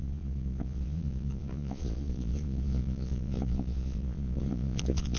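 Steady low rumble of wind buffeting the camera microphone, with a faint steady hum under it and a few scattered light clicks, a quick run of them near the end.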